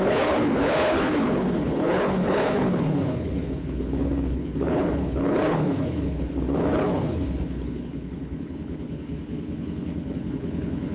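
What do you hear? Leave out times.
Kawasaki Ninja 250 FI parallel-twin engine running through an aftermarket R9 H2 titanium exhaust.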